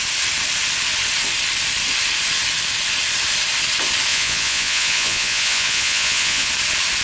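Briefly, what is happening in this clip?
Vegetable filling of carrot, bean sprouts and spring onion sizzling steadily in a frying pan with a little water added, stirred with a wooden spatula.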